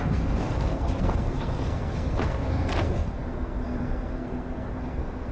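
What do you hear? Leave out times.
Steady outdoor rumble with a faint, even engine hum in the distance.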